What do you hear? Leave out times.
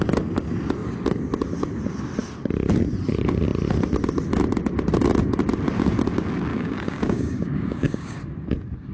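Consumer firework cakes firing together in a finale: a dense, unbroken barrage of rapid bangs and crackle.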